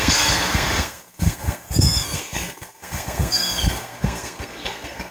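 Very young kittens mewing: about four thin, high-pitched calls, each rising then falling, over soft low thumps.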